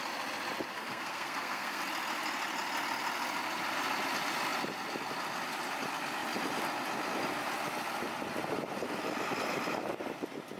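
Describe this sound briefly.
Diesel engine of a loaded Hino 12-wheel dump truck running under load as it drives slowly off over a rough dirt track.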